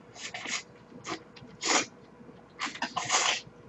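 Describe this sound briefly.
A person chewing a mouthful of grilled shrimp.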